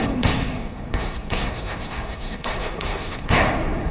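Chalk writing on a chalkboard: faint scratching strokes broken by several short taps, the sharpest about three and a half seconds in.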